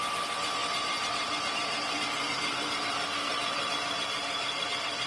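Rottler boring bar cutting a cylinder bore in a small-block Chevy V8 block: the machine runs steadily, a constant tone over a hiss.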